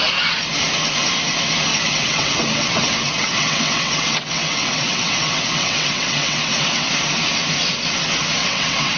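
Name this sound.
band saw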